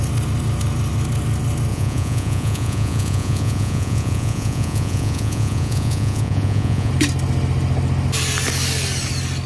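Stick-welding arc from a 7018 electrode, crackling and hissing steadily over the constant low hum of an engine-driven welder. The hiss grows louder for about a second near the end.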